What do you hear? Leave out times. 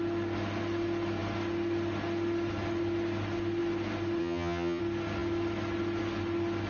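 Factory machinery ambience: a steady, loud machine hum with a strong held drone and several fainter steady tones over a constant mechanical rumble.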